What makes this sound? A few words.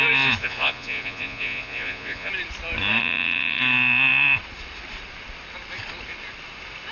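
cow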